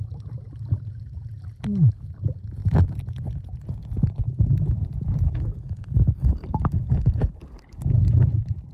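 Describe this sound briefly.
Muffled underwater sound recorded by a submerged camera: a low churning rumble of moving water and bubbles.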